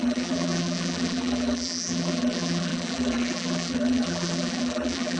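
Steady drone inside a Redbird FMX full-motion flight simulator cabin, a constant hum with a lower pulsing beat about twice a second, and a brief hiss about one and a half seconds in.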